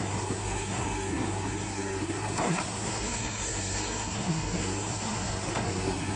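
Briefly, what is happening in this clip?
JCB 3DX backhoe loader's diesel engine running steadily under load as its front bucket pushes and levels soil.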